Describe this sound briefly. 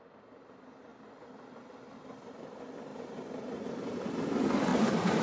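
GWR Castle-class 4-6-0 steam locomotive 'Earl of Mount Edgcumbe' and its train approaching at speed.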